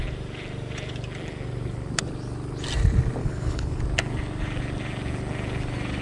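A small motor hums steadily and low. Two sharp clicks and a short rush of noise come about one and a half to four seconds in, as the baitcasting rod and reel are cast and worked.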